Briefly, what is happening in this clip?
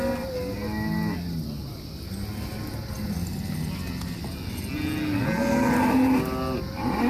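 Cattle mooing repeatedly.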